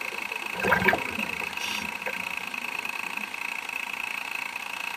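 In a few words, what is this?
scuba regulator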